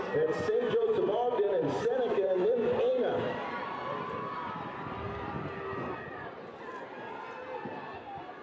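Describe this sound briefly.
A crowd of spectators shouting and cheering on relay runners.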